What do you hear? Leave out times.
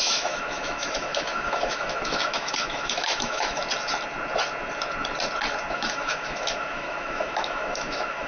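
A spoon stirring slime in a plastic container, giving scattered light clicks and scrapes against the plastic over a faint steady hum.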